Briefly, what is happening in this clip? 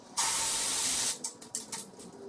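Repeated short bursts of a power tool running bolts out as a transmission and bellhousing come off an engine, with metal clinks of tools and parts in between.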